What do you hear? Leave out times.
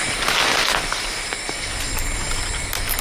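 Wild vegetable fern (pak gut) fronds rustling, and a few sharp snaps as the young shoots are broken off by hand.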